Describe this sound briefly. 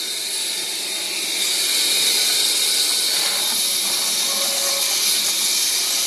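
JAI J550E electric band saw running, its blade ripping logs on the sawmill table, a steady hissing noise strongest in the high range.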